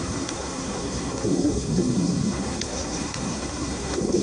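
Low cooing bird calls, repeated in the background, with two sharp clicks half a second apart about two and a half seconds in.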